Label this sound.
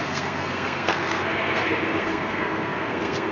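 diesel locomotive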